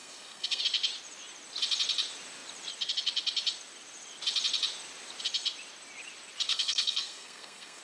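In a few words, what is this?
shrike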